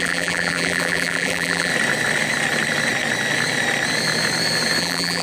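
Electric blender running, chopping chunks of ginger, garlic and green chillies in oil into a paste: a steady motor sound, loudest at the start, with a faint high whine that creeps up in pitch in the second half.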